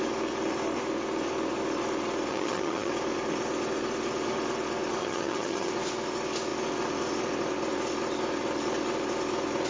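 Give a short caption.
Small electric candyfloss machine running, its motor spinning the heated sugar head with a steady hum as it spins out candyfloss.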